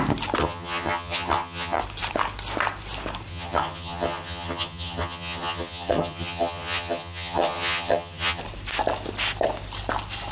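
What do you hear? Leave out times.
A dog licking sticky honey off a wooden cutting board.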